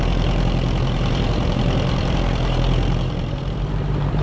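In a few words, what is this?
tractor engine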